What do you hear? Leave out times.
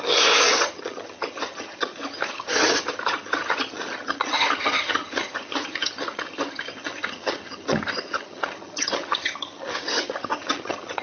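Close-up chewing and biting of stir-fried kimchi and pork belly with rice, with chopsticks and a spoon clicking against a dish.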